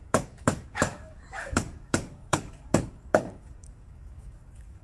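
Hammer driving nails into the wooden frame of a dog kennel: about nine sharp, evenly paced blows in the first three and a half seconds, then a pause and one last blow near the end.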